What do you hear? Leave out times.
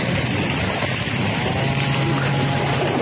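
Pool water splashing and lapping as a swimmer paddles, over a steady hiss.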